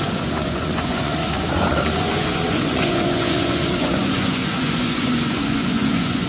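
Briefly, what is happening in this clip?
Steady churning and lapping of pool water at the surface, with a faint constant hum.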